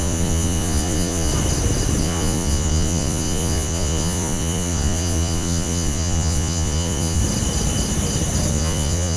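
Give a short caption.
Night ambience of crickets: steady high trilling.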